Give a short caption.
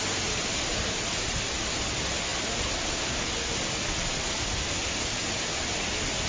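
Waterfall pouring, a loud, steady rush of falling water.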